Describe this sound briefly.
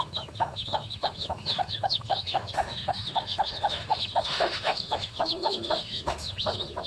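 A brood of young chicks peeping rapidly and without pause.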